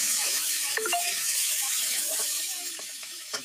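Chopped onions and tomatoes sizzling in hot oil in a wok, the sizzle slowly fading, with a few clinks of a metal spatula stirring them about half a second in and again near the end.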